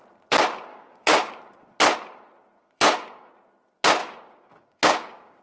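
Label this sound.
rifle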